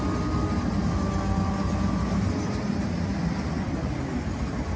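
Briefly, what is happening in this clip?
Propane (LPG) forklift's engine running steadily, with a few faint wavering tones above the low hum.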